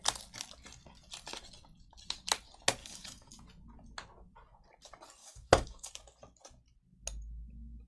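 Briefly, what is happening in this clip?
Hockey trading card box and foil packs being opened and the cards handled: many sharp clicks and snaps of cardboard.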